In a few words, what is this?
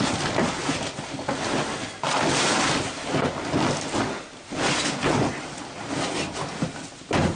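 boat bag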